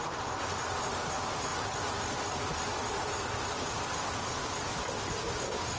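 Steady insect chorus of the forest: a high, hiss-like drone with a faint, regularly pulsing note above it.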